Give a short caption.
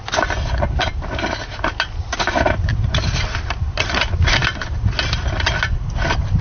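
Irregular clicks, taps and knocks of metal as a drinking fountain's bubbler head is gripped, twisted and set in place by hand, over a low steady rumble.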